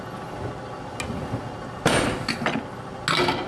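Metal portafilter knocking against an E61 espresso group head as it is fitted under a freshly installed group gasket: one sharp clank about one and a half seconds in, light clinks, and a second knock near the end.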